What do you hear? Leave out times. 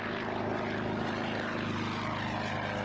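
Grumman FM-2 Wildcat's Wright R-1820 nine-cylinder radial engine and propeller in a low flyby.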